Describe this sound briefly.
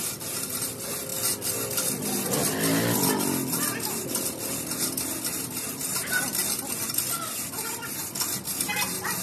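Hand chain hoist rattling with rapid clicks as it lifts a crucible of molten metal up out of a pit furnace, over a steady hiss.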